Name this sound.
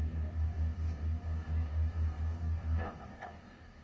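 vehicle engine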